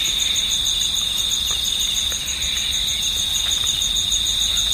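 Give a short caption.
Crickets and other night insects chirring, faint: a steady high trill with a rapidly pulsing trill above it, and a few faint light ticks.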